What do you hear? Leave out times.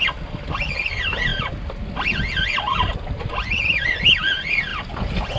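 Wind buffeting the microphone over the low rumble of the boat on open water.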